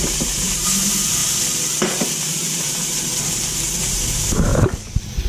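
Flathead fillets sizzling in oil in a non-stick frying pan, with a sharp knock of the pan about two seconds in. Near the end there is a louder clatter, and the sizzling drops away.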